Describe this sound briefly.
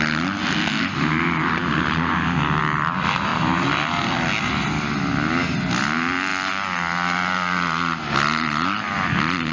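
Motocross dirt bike engines revving hard as bikes ride past one after another, the pitch climbing and dropping again and again with throttle and gear changes.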